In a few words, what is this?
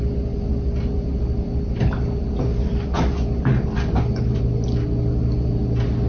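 room tone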